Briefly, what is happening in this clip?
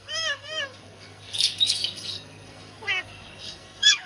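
Caged parrots calling: short sharp chirps and squawks.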